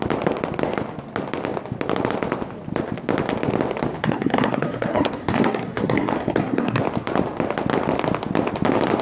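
Aerial fireworks crackling overhead: dense runs of many sharp pops from bursting crackle stars, coming in waves that thicken and thin again.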